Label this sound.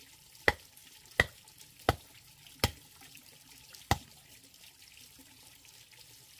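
machete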